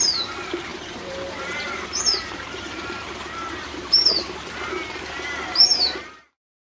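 Birds chirping: a high, falling chirp repeats four times, about two seconds apart, over softer warbling calls and a steady hiss. The sound stops abruptly about six seconds in.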